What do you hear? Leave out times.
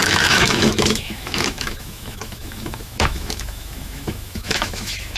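Handling noises from a chainsaw being refilled.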